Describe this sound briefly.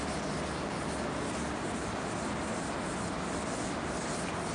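Chalkboard duster wiping chalk off a blackboard: steady scrubbing in quick repeated strokes.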